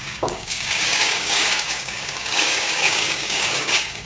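Baking paper rustling and crinkling as it is gathered up around a pile of warm toasted nuts, the nuts shifting inside it, in two spells of crackly rustle. A short knock about half a second in.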